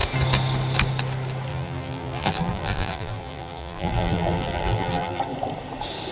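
Underwater sound of a scuba diver's breathing through a regulator: scattered clicks and a steady low hum, then a gurgling rush of exhaled bubbles about three and a half seconds in.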